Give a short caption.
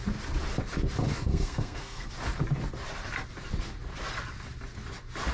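Terry-cloth towel wiping and rubbing down the ribbed housing of an electric motor, an irregular rustle and scrape with frequent small knocks.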